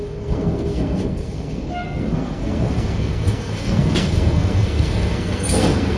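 Low, steady rumble as a hydraulic elevator car comes to a stop and its glass doors slide open. A few sharp clicks and knocks follow in the second half, with footsteps as passengers step out.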